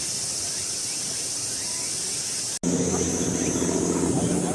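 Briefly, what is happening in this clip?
A steady, high-pitched cicada drone in summer daylight.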